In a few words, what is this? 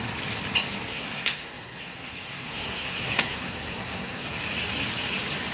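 frying food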